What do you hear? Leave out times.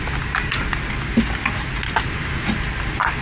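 Scattered light clicks and knocks of hard plastic as a yellow pocket calculator and its power cable are handled and fitted together.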